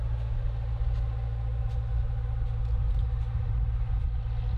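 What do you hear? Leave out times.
John Deere four-cylinder turbodiesel engine driving a 1200 gpm irrigation pump at 40–45 psi, heard from about a quarter mile away as a steady low drone with a fainter steady hum above it.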